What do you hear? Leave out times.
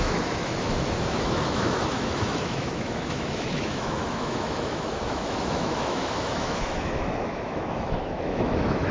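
Sea surf breaking and washing up a beach, with wind buffeting the microphone.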